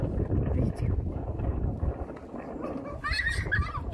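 Indistinct low talking and murmuring from people close by. About three seconds in there is a brief high-pitched voice.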